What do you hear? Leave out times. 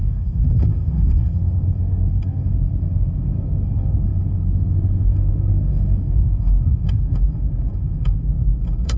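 Inside the cabin of a 2006 Chrysler 300 driving slowly: a steady low rumble from its 3.5-litre V6 and the tyres, with a few short clicks.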